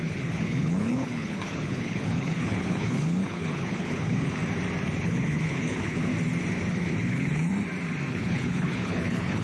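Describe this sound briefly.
Several pre-war vehicle engines revving and driving past one after another, their pitch rising and falling over and over on top of a steady engine rumble.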